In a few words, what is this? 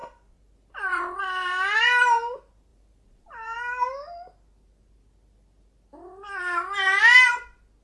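cat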